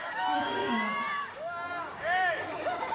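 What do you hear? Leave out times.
Many young voices shouting and calling out over one another, high-pitched and excited.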